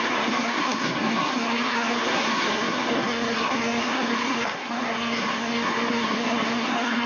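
Model 1500 wood pallet crusher running under its electric drive motor: a loud, steady hum over a rushing noise, with a sharp knock about a second in and another a little past halfway.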